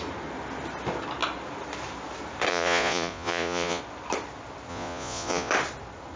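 A Nova Scotia Duck Tolling Retriever puppy shifting and gnawing on her padded dog bed: a run of short rustling, scraping noises starting a little under two and a half seconds in, with two more close together near the end.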